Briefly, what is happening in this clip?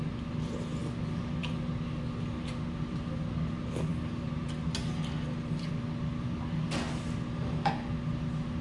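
Scattered clicks and clinks of a metal spoon and chopsticks against metal bowls while eating soup and rice, over a steady low machine hum.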